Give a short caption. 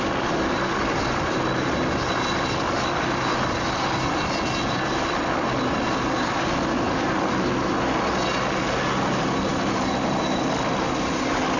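Westland Wasp helicopter hovering low and coming in to land, its Nimbus turboshaft engine and rotors running steadily, with a thin high turbine whine over the rotor noise.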